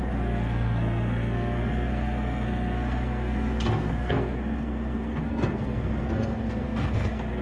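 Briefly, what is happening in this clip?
Yanmar B37 mini excavator's diesel engine running steadily, its note changing as the hydraulics take load, while the grading bucket scoops and scrapes through dead leaves and dirt. Several sharp clanks and knocks come from the bucket and linkage.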